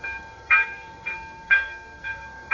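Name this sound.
crossing bell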